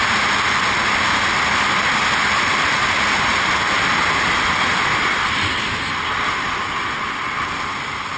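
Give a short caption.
Jet ski under way at speed.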